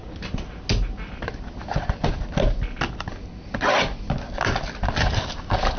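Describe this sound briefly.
A Panini Optic basketball cardboard box being torn open by hand.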